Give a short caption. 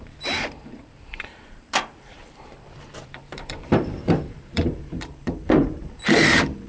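Irregular clicks, knocks and clunks of hand tools and small metal parts as a wood chipper's electric starter motor is taken apart to get at its brushes.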